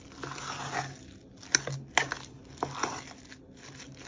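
Steel spoon stirring and mashing a thick sweet chana dal and coconut filling in a stainless-steel bowl, with soft squishing and a few sharp clinks of the spoon against the bowl around two to three seconds in.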